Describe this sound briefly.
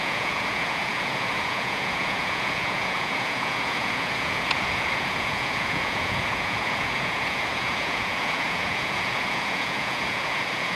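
Small woodland stream pouring out of a stone culvert and falling down a short cascade: a steady, unbroken rush of falling water.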